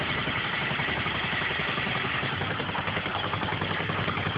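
Small Fichtel & Sachs Wankel rotary engine being spun over by an electric drill held to its shaft, with a steady whirring. About three seconds in, the engine catches and runs on its own with a rapid, even pulsing.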